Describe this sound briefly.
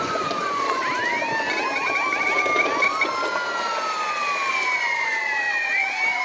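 Police-style siren wailing in slow rising and falling sweeps, several of them overlapping.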